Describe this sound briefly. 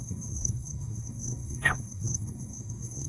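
Francolin (teetar) giving short, sharp single call notes.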